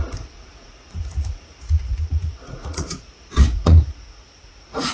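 Typing on a computer keyboard: a run of light key clicks, with two louder clicks between three and a half and four seconds in.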